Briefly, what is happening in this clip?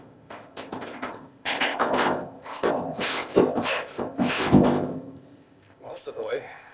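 Metal scraping and clanking as a part is pried loose inside a sheet-metal furnace cabinet: a few faint clicks.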